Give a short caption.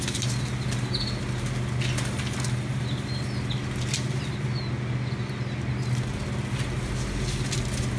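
A flock of young game birds in a brooder: short flurries of wingbeats as birds fly up, scattered high peeps, and a steady low hum throughout.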